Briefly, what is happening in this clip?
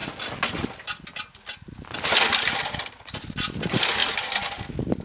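Ariens snowblower's small engine being pull-started over and over on gas poured down the carburetor with the choke on, catching in short uneven bursts and dying again. It will not keep running, which the owner puts down to weak spark from an ignition coil that needs adjusting.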